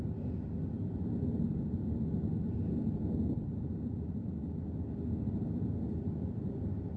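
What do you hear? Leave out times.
Steady low rumble on the open deck of a patrol ship at sea: the ship's engine running, with wind on the microphone.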